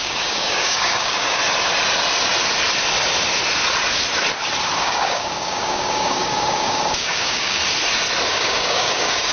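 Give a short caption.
Plasma torch of a portable CNC cutting machine cutting steel plate: a steady, loud hiss of the cutting arc. A faint whine joins it a few times.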